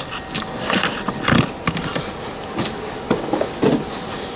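Handling noise from a camera being moved and set down: scattered soft knocks and rustles, the loudest knock about one and a half seconds in.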